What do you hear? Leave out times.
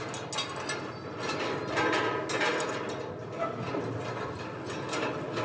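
Steel pipe being worked with a hand bending bar: rapid, irregular metallic clicks, knocks and scraping as the tool grips and levers the pipe.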